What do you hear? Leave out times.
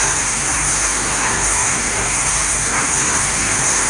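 Rice mill machinery running: a steady mechanical din with a low hum and a few faint high-pitched whines.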